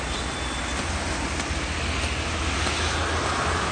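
Steady low rumble of highway traffic passing by.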